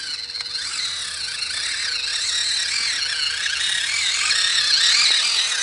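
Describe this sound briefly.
Scale RC ATV's motor and drivetrain whining as it drives through mud.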